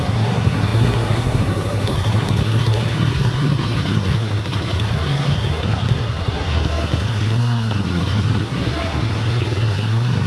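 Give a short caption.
Amtrak Pacific Surfliner passenger train passing behind a diesel locomotive.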